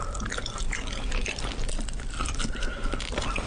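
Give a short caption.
Cooked shellfish being eaten by hand: shells cracking and snapping as they are pulled apart and bitten, with chewing in between.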